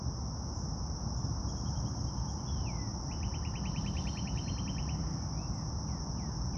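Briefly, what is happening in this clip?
Outdoor ambience of a steady high-pitched insect drone, with a songbird singing a few times.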